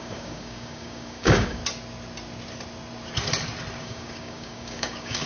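A push lawn mower being handled out of a plastic garden shed, with its engine not yet running. There is one loud knock about one and a half seconds in, then scattered light clicks and rattles, over a faint steady hum.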